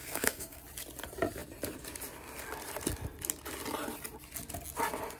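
Hands rummaging in a cardboard box: crinkling and rustling of packing material and wrapped trading-card packs as they are pulled out, with scattered light taps and knocks against the cardboard.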